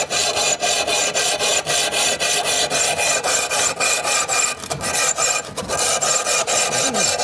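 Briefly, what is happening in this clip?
Titanium-carbide grit rod saw in a hacksaw frame sawing through a ceramic tile in quick, even back-and-forth strokes, cutting on both the push and the pull while following a curved line.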